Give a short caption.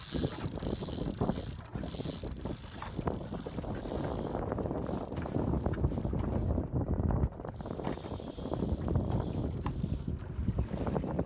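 Fly reel ratcheting and clicking while a fish is being fought on the line, mixed with wind buffeting the microphone.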